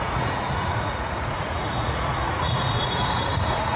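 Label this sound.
volleyball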